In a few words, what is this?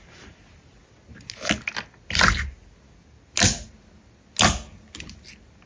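slime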